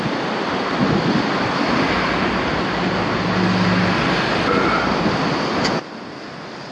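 Wind buffeting the microphone over a steady rush of sea surf, with a faint low hum in the middle. The noise drops abruptly to a quieter background about six seconds in.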